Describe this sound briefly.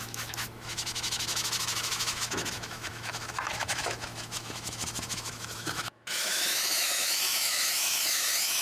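A run of short workshop sounds: a vinyl fender cover rustling as it is laid over the fender.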